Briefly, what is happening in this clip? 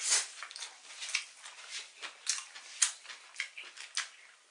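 Close-up eating sounds: irregular wet smacks and clicks of chewing and lip-smacking as grilled food is eaten by hand.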